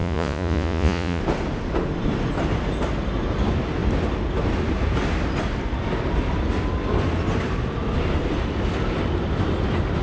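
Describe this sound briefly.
Kawasaki R211A subway train running along the platform.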